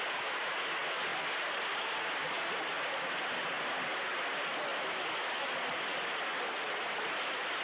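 Concert audience applauding, dense and steady throughout.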